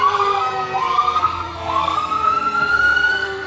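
Fire truck siren: a whooping note that sweeps up sharply and holds, repeating about once a second, over a steady siren tone that slowly falls in pitch.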